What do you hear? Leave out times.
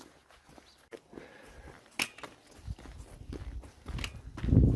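Footsteps of a walker on a dirt track.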